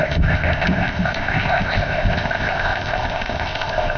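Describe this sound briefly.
Steady water noise with a motor hum underneath, as of a boat running.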